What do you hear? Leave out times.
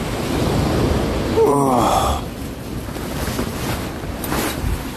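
A man's waking noises.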